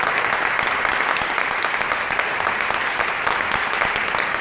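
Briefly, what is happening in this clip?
Audience applauding, many hands clapping at once.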